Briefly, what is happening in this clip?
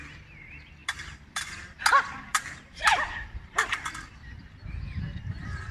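Swords clashing in a staged fencing bout: a string of sharp metallic clacks, about nine of them, ending in a rapid run of three or four quick strikes.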